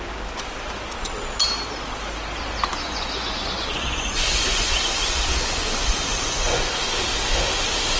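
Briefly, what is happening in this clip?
Narrow-gauge steam locomotive approaching with its train, growing steadily louder: hissing steam with a faint regular beat.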